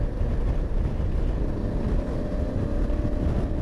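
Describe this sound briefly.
Honda Africa Twin motorcycle's parallel-twin engine running at road speed, with wind buffeting the microphone.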